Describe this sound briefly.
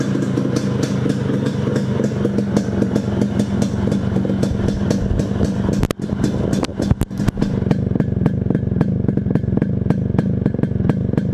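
Yamaha RX100's two-stroke single-cylinder engine idling through a six-hole silencer.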